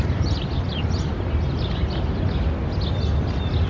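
Songbirds chirping busily in quick, high, falling notes over a steady low rumble.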